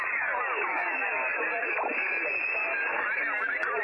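Single-sideband amateur radio pileup heard through a receiver: many stations calling at once in answer to the DX station's "QRZ, listening down". Their voices pile over one another in a continuous jumble with the thin, narrow sound of radio audio.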